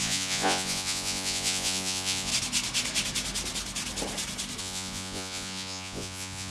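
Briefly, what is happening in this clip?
Hands rubbing shaving foam over a bald scalp, close to the microphone.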